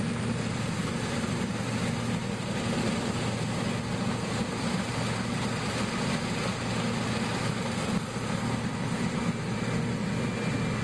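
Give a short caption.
New Holland CX8.70 combine harvester running steadily while cutting and threshing wheat.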